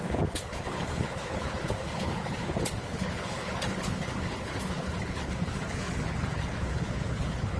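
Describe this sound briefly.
An Amtrak GE Genesis diesel locomotive passes at speed with its passenger train.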